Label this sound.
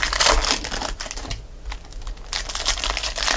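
foil wrapper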